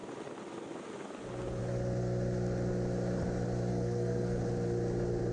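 Bass boat's outboard motor running at speed over the water, with rushing water and wind. About one and a half seconds in, a loud, steady engine drone comes in and holds at an even pitch.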